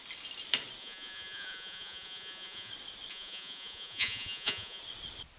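Sharp metallic clicks from a Winchester 94/22 .22 lever-action's tube magazine being reloaded: one click about half a second in, then a quick cluster of clicks near five seconds. Insects trill steadily and high-pitched throughout.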